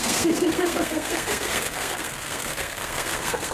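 A clear plastic food bag crinkling and rustling in irregular bursts as it is handled. It holds chicken parts coated in seasoned flour.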